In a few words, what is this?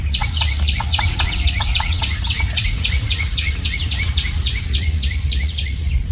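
animal calls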